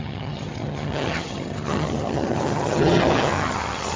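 Small waves washing onto a pebble shore, with wind buffeting the microphone; the sound swells to its loudest about three seconds in.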